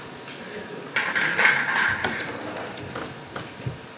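A sharp click, then about a second of rustling and a few light taps and knocks in a quiet hall.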